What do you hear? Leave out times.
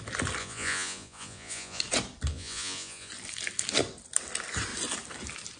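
Hands squishing, folding and stretching glossy slime with clay, glitter and beads mixed in, giving a busy run of irregular sticky pops, crackles and squelches.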